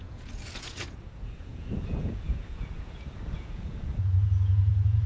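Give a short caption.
A train passing on the railway line.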